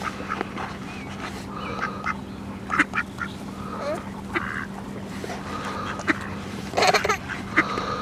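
Mallard ducks quacking and chattering in short, scattered calls, with a louder cluster of calls near the end.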